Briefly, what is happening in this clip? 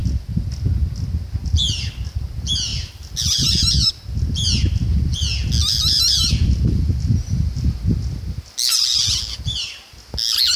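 A bird calling over and over at a cat in the tree.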